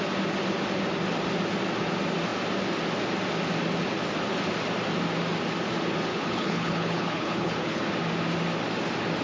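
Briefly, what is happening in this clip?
Steady machine noise.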